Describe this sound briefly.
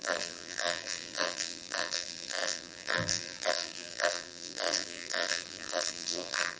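Table tennis rally.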